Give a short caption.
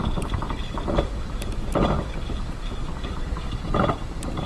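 Irregular bursts of scratchy rustling and scraping from inside a hamster cage with wood-shaving bedding, over a steady low rumble.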